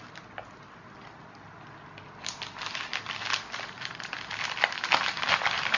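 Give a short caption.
A postal mailing bag being handled and opened by hand, crinkling and rustling.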